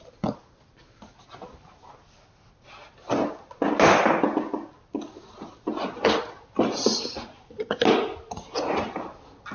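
A large cardboard shipping box and its styrofoam packing being handled: irregular scraping and rustling, with a sharp knock late on.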